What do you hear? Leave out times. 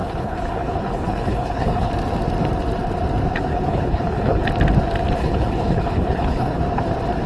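Wind rushing over an action camera's microphone on a fast mountain-bike descent, mixed with the tyres rolling on the road surface and a steady hum.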